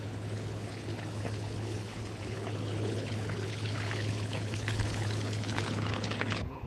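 Water pouring and trickling, with a run of splashy crackles in the second half; the sound cuts off suddenly about six and a half seconds in.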